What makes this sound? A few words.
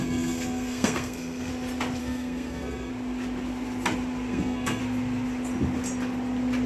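tram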